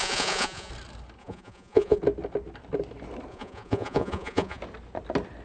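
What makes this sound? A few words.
electric ratchet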